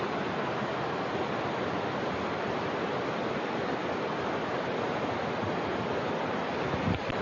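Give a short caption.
Waterfall cascading over a rocky channel: a steady rush of water.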